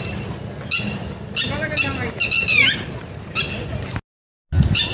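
Birds squawking: a string of short, harsh, high calls, some coming in quick runs, with the sound cutting out briefly about four seconds in.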